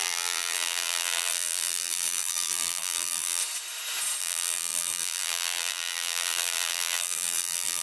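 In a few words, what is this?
mitre saw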